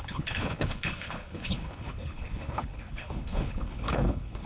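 Sail and rigging being handled at the mast of a Windrider 17 trimaran: scattered clicks and rustles of lines and sailcloth over a steady low wind rumble on the microphone, with a louder thump about four seconds in.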